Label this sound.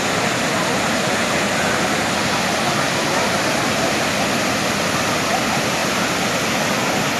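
waterfall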